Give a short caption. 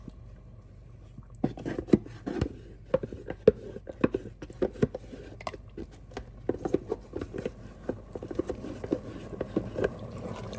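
A plastic slotted spoon stirs chunks of chicken and tripe in tomato sauce in the metal inner pot of an electric pressure cooker, with repeated clacks and scrapes against the pot.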